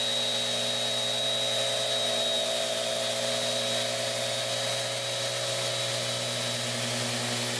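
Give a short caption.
Bosch GET 75-150 random orbital sander running steadily under load, its pad sanding old white paint off a pine board. A constant low hum under a steady high whine.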